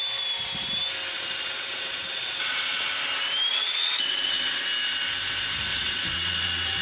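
Table saw running and ripping a strip of wood, a steady high whine that shifts in pitch a few times as the wood is fed through.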